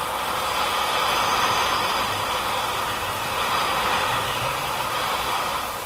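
Steady rushing hiss of air streaming past the camera during a paraglider flight, a little louder in the middle.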